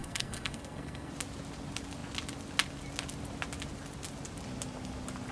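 Campfire burning in a metal fire stand, crackling with sharp, irregular pops about twice a second.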